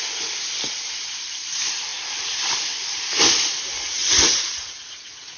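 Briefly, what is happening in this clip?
Tall elephant grass being cut by hand: frequent sharp snaps and chops as stalks are cut, over a steady high rustle of the leaves.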